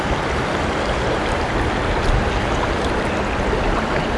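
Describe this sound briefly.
Steady rush of river current flowing over and around rocks.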